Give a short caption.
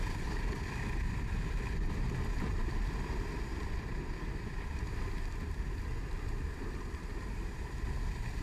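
Wind rushing over a camera microphone while skiing fast downhill, mixed with the steady hiss and scrape of skis carving on groomed snow.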